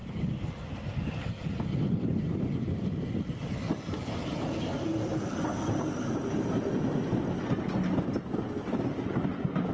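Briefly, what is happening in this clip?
Bulleid Battle of Britain class steam locomotive 34070 Manston, a three-cylinder Pacific, running past with its train: a steady rumble and the clatter of the coaches' wheels over rail joints, fading as the train draws away.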